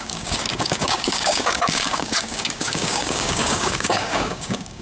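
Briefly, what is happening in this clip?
Farm animals eating corn and nosing about right at the microphone: a dense, irregular run of crunches, clicks and knocks, with a few short animal calls.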